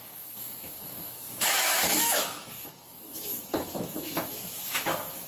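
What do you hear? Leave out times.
Pneumatic drill drilling out rivet heads on an aluminium canoe.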